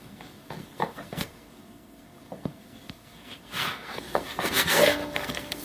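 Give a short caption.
Plastic bench scraper cutting through a ball of bagel dough and pressing on a wooden tabletop: a few light taps.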